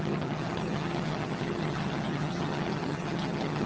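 Snake gourd pieces sizzling steadily in a kadai on the gas stove.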